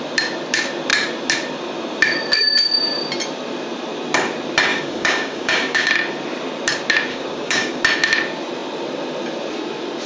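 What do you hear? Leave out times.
Hand hammer forging hot steel on an anvil.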